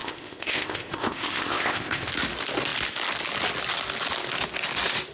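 Gift wrapping paper crumpling and rustling in irregular bursts, with sharp crackles, as a wrapped present is handled and unwrapped.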